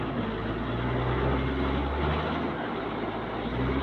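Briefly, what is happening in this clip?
Komatsu WA350 wheel loader's diesel engine running loud as the loader manoeuvres, its deep note rising and falling with the throttle.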